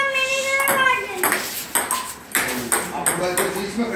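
Table tennis rally: a plastic ball clicking sharply off paddles and the table, a stroke about every half second to a second, with people's voices over it.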